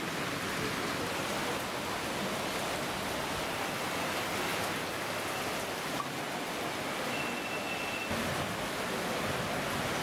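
Rain falling steadily in a dense, even hiss, with drops splashing onto wet pavement and puddles.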